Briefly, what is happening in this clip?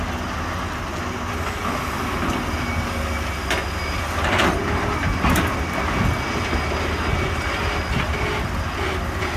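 Komatsu PC200 excavator's diesel engine running steadily as it loads broken rock into a dump truck.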